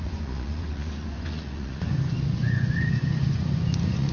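Low, steady drone of a motor engine running in the background, growing louder about one and a half seconds in.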